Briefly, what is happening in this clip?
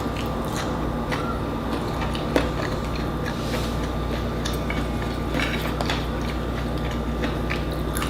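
Close-up chewing and biting of a mussel meat, with wet mouth clicks and smacks scattered throughout. A faint steady hum runs underneath.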